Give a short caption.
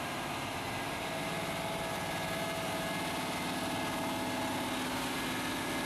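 Mercedes-Benz Arocs 3240 8x4 concrete mixer truck's diesel engine running as the truck drives up, its sound growing steadily louder as it comes closer.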